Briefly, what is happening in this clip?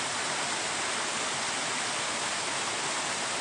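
Steady rushing water of a small waterfall and gorge stream.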